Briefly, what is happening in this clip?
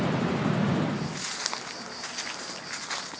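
Outdoor ambience.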